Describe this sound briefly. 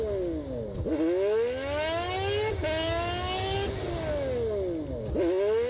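Nissan 350Z's 3.5-litre V6 through a loud exhaust, repeatedly building revs and dropping back as the car speeds up and slows down in a run of stops to bed in new brake pads and rotors.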